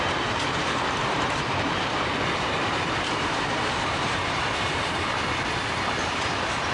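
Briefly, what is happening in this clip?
Freight train of tank cars and covered hoppers rolling past: a steady noise of steel wheels on rail.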